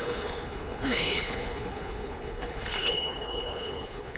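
Steady low rumble and hum of a subway station's background noise. There is a brief breathy sound about a second in, and a faint high tone lasting about a second near the middle.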